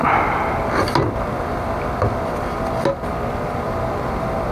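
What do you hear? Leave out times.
Hard plastic parts of a PVC-pipe yabby pump and its 3D-printed PLA handle being handled and fitted together.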